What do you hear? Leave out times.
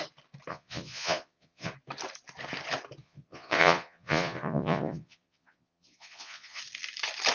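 Cardboard trading-card hobby box torn open and its wrapped packs handled, a run of irregular crinkling and rustling as they are pulled out and stacked.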